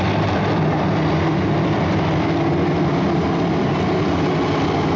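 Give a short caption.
A pack of IMCA Modified dirt-track race cars running at race speed, their V8 engines blending into one continuous engine noise.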